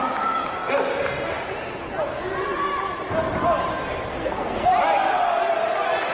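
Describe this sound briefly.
Voices shouting and calling out almost without a break around a karate sparring bout, the words not clear, with a few thuds mixed in.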